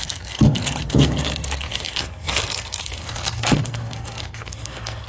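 Clear plastic wrapping crinkling and rustling as a gas strut is pulled out of its bag, with two sharp knocks about half a second in.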